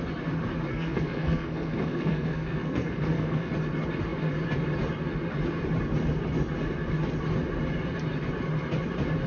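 Electric trolley car rolling along the track: a steady low hum from the car's running gear over a rumble of wheels on rail, with faint irregular clicks.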